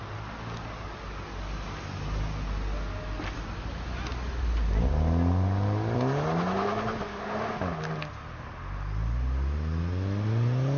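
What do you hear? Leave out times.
Tuned cars accelerating hard away one after another: a BMW 1 Series hatchback, an Audi S3 saloon and an Opel Insignia. Each engine's note climbs steeply and drops back at a gear change.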